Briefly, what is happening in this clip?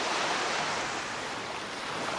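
Small waves washing up a sand beach and drawing back.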